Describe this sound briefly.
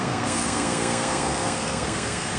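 Engine of a large tour coach running as it drives slowly past at close range around a sharp bend.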